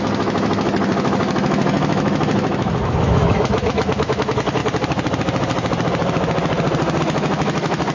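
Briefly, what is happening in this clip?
Landini L55 hot-bulb tractor's single-cylinder two-stroke engine working hard under load as it pulls a plough, its exhaust a rapid, even stream of beats.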